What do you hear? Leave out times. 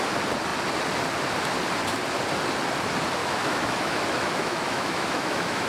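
Rocky mountain stream rushing over boulders in small cascades.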